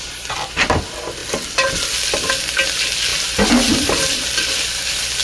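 Food sizzling on a barbecue grill, a steady crackling hiss with scattered light clicks and knocks of utensils.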